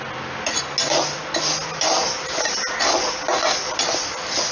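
Flat steel spatula scraping and clinking against an aluminium kadhai as moong dal is stirred while it dry-roasts, the grains rustling across the metal. The strokes come in a quick, uneven run, a couple a second.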